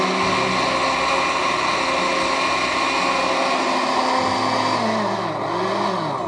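Countertop electric blender running steadily, pureeing cooked mushroom soup in its jar; it runs down and stops near the end.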